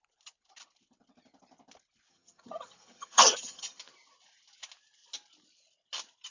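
Paper and tape being handled while wrapping a plastic pipe: scattered small crackles and clicks, with one short, sharp noise about three and a half seconds in.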